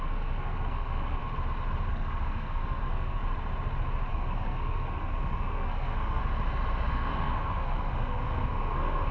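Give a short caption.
Motorcycle on the move: engine running steadily under even wind and road noise.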